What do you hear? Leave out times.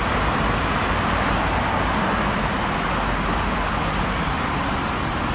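Steady street traffic noise from passing cars, with a continuous high buzz over it.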